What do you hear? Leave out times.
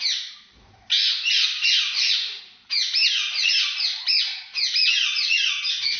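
Rose-ringed parakeets calling inside a nest box.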